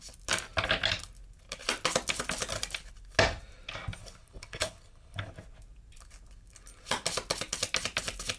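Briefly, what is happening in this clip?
A deck of Kipper fortune-telling cards being shuffled by hand in several spells of rapid flicking clicks, with a few single sharp taps as cards are set down on a table.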